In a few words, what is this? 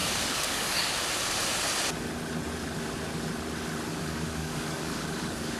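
boat motor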